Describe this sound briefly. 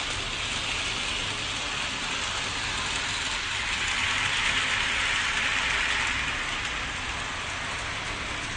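Model train running on sectional track.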